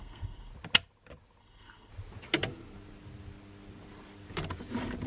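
A wall socket switch clicks on, and about a second and a half later a second click comes as the CyberPower BR700ELCD UPS takes mains power, followed by the unit's steady low hum. A brief rustle comes near the end.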